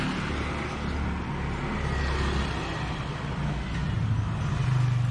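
Street traffic: motor vehicles passing close by, engines running with a steady low hum and tyre and road noise. A stronger engine hum comes in about three and a half seconds in.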